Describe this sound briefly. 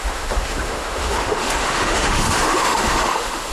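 Sea waves washing against shoreline rocks.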